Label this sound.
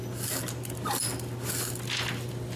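transparency sheet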